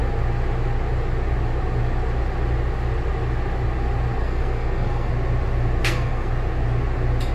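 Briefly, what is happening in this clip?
Broan ceiling exhaust fan running, a steady low hum with airflow noise.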